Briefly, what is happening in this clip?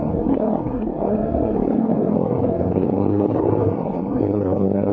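Trail motorcycle engine under way, its revs climbing again and again as the throttle is opened and dropping back between pulls.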